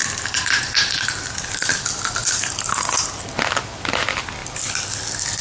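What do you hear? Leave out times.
Crack-Ups popping candy crackling in the mouth as it dissolves: many sharp little pops at an irregular rate. The pops come from pressurised carbon dioxide bubbles bursting as the candy melts.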